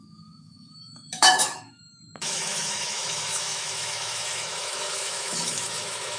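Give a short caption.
Potato sticks deep-frying in hot oil.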